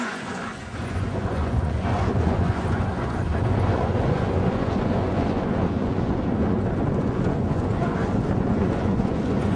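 Wind buffeting the microphone on a moving dog sled: a steady, loud, low rumble that builds up about half a second in and holds.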